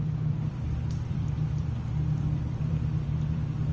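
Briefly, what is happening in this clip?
Steady rain falling, a constant hiss with a few sharp drop ticks, over a steady low hum.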